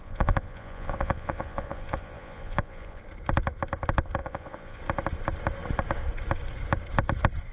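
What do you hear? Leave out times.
Mountain bike rattling and clattering over a rough dirt trail on a fast descent, with a steady low rumble underneath.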